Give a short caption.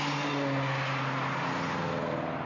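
A car engine accelerating hard.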